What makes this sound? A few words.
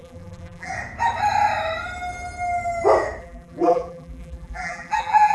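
rooster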